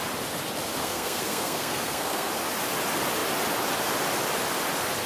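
A steady, even hiss with no other sound in it.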